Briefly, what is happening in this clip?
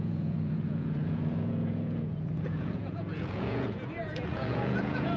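Off-road race vehicles' engines running on the dirt course, several at once, their pitch rising and falling as they rev and back off.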